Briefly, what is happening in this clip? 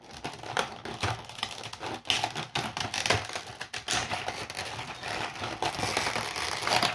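Plastic packaging crinkling and clicking as action-figure parts are worked out of a plastic tray and a plastic cover over them is pried off.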